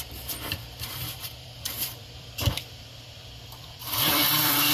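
Light clicks and taps as alligator-clip power leads are touched to an N scale model locomotive. About four seconds in, its small electric motor starts running in reverse with a steady whirring hum.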